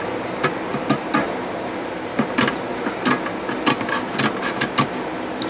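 Irregular light clicks and taps from handling a printed circuit board by hand, about nine spread over a few seconds, the loudest about a second in and near the end.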